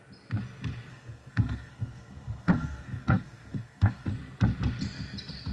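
Basketball bouncing on an indoor court: a run of irregular thumps, the loudest a little before the middle of the stretch. Short high squeaks come and go, more of them near the end.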